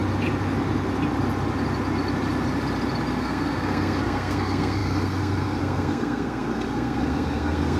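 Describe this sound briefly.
Heavy diesel earthmoving machinery running steadily. Its deep engine drone strengthens and eases in long stretches, a few times over.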